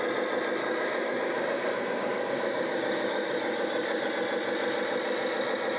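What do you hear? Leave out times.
Diesel engine sound of scale RC construction models, a steady drone at idle from the Liebherr crawler loader as it climbs onto the lowboy trailer. It is evenly loud throughout.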